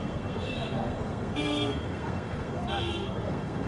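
Street traffic running in the background, with several short vehicle horn toots: one about half a second in, a louder one about one and a half seconds in, and another about three seconds in.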